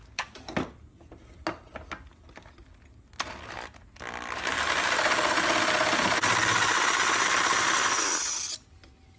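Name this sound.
jigsaw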